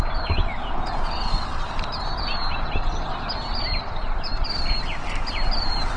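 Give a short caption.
Birds calling in the open: many short chirps and high repeated notes.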